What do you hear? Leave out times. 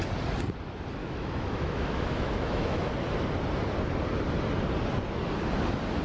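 Steady rush of Niagara's Horseshoe Falls with wind buffeting the microphone.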